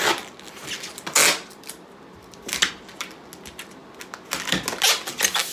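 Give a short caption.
Long yellow latex twisting balloon being inflated and handled: rushing air in stretches, with many irregular rubbery squeaks and rubs of hands on the latex.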